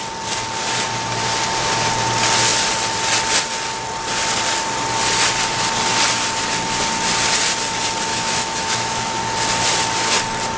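Steady hiss of hot oil frying in a square deep-fry pan, with a plastic grocery bag crinkling in bursts as it is handled.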